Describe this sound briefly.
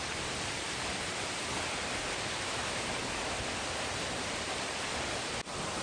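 A waterfall's steady rushing, an even wash of water noise.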